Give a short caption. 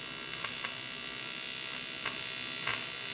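Eastwood TIG 200 welding arc buzzing and hissing steadily, broken by irregular crackles as the current is pulsed with a homemade torch-trigger pulse setup, which is not working as expected.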